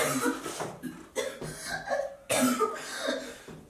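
A young woman coughing and retching in about four harsh fits, roughly a second apart.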